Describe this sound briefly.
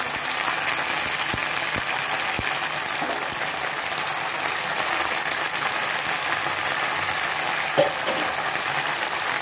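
Whole ber (Indian jujube) fruits sizzling steadily in hot mustard oil in a non-stick kadhai.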